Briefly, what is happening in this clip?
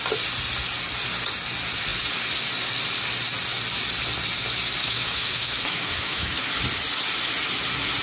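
Steaks sizzling on a hot Blackstone flat-top griddle, a steady frying hiss.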